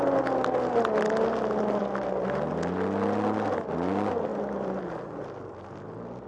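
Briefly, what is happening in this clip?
2012 Arctic Cat F1100 Turbo snowmobile's turbocharged four-stroke three-cylinder engine under way, its pitch rising and falling with the throttle.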